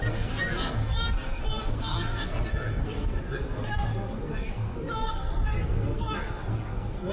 Horse Guards Parade and Whitehall - Stand with Ukraine! London Anti-War Rally, Whitehall. 26 February 2022
About twenty minutes at the 'Stand with Ukraine!' Anti-War Rally in London. Binaural recording made with Tascam DR-05, Roland CS-10EM binaural microphones/earphones.